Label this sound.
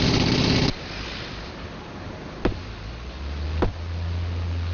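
pneumatic hammer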